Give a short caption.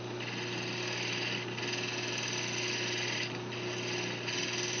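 Wood lathe running with a steady motor hum while a spindle gouge cuts the cocobolo duck call's mouthpiece.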